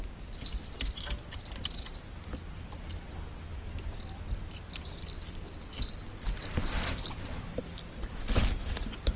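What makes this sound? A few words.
insects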